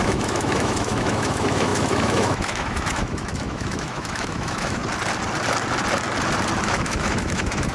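Wind buffeting the microphone of a vehicle moving fast alongside a trotting bullock cart, over the road noise of that vehicle. The low rumble drops away about two and a half seconds in.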